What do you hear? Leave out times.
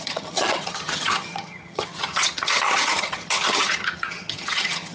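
Crinkling and tearing of peel-off lids being pulled off plastic ricotta tubs, with irregular clicks and taps of the plastic tubs against a food processor's plastic bowl.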